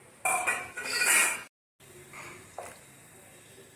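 A utensil clattering and knocking against a cooking pot as tagliatelle is stirred into boiling water, loudest just over a second in and cut off suddenly; a few fainter knocks follow.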